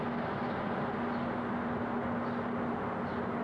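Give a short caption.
Four-engine Airbus A340 jet airliner on approach to land, its engine noise fading as it flies away. The sound grows quieter and duller, with a steady low hum running through it.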